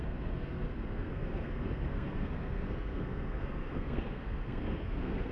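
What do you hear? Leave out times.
Steady wind rush over the microphone of a motorcycle ridden at highway speed, with road and engine noise blended underneath.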